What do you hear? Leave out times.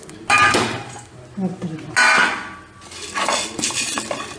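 Dry coriander seeds rattling and scraping in a non-stick frying pan as they are dry-roasted and stirred with a wooden spatula.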